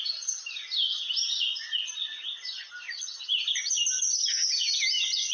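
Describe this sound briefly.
Many small birds chirping and twittering at once: a dense, unbroken chorus of short high chirps and trills.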